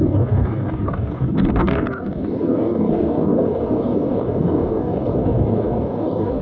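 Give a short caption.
Underwater sound in a deep diving pool: a steady rushing and gurgling of scuba divers' exhaled bubbles, heard from underwater.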